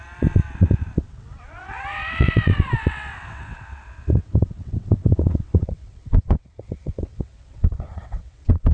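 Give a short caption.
Canada lynx screaming.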